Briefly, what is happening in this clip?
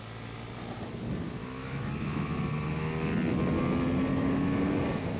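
Motorcycle engine, heard from on board the bike, revving up as it accelerates out of a corner.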